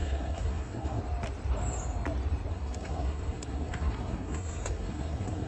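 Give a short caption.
Birds calling outdoors.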